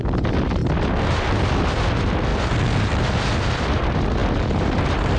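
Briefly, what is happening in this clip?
Heavy wind noise on the microphone of a rider on a Honda ADV 150 scooter at road speed, a steady rumble heaviest in the lows.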